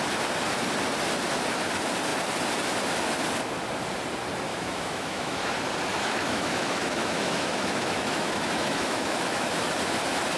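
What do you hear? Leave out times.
Ocean surf breaking and washing ashore, a steady rush of wave noise.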